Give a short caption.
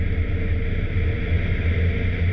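Porsche 996 Turbo's twin-turbo flat-six heard from inside the cabin while driving at speed: a steady, low drone.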